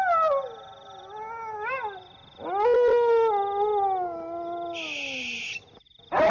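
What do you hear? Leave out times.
A dog howling.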